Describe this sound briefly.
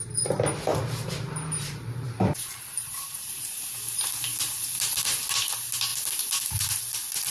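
Cumin seeds crackling and spluttering in hot oil in a cast-iron frying pan over a steady sizzle.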